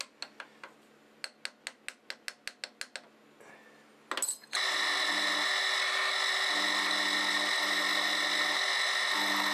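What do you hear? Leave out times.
Brass hammer tapping mild steel clamp blanks down into a milling-machine vise: two quick runs of light taps.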